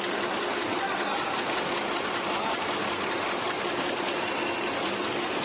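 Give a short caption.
Automatic chewing gum making machinery running: a steady, dense mechanical clatter of rapid ticks over a steady motor hum.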